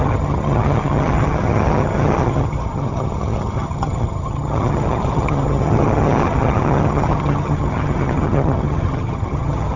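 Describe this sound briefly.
Wind buffeting the microphone: a steady noise, heaviest at the low end, swelling and easing in gusts.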